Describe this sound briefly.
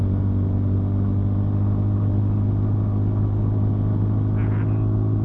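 A CFMoto Papio XO-1 mini motorcycle's single-cylinder engine running steadily under way.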